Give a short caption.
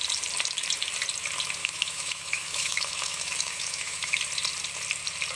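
Sliced onions dropped into hot cooking oil in a pot, sizzling and crackling densely. The sizzle is loudest just after they go in and eases gradually.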